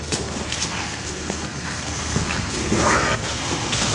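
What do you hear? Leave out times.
Hand-to-hand grappling and sparring on gym mats.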